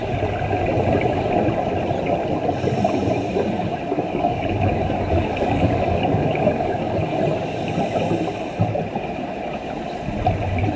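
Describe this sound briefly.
Muffled underwater noise in a diving pool, heard through a waterproof camera housing: a steady low rumble and gurgle.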